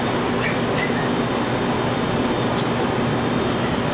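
Loud, steady whooshing background noise with a low hum under it, machine-like, of the kind a fan or air handler makes. A couple of short, faint high chirps come about half a second in, and a few faint ticks around two and a half seconds in.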